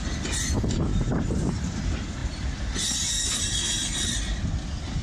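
A slow goods train of four-wheeled freight wagons rolling past, wheels rumbling and clacking over the rail joints with scattered knocks. A hiss rises about halfway through and lasts a second or so.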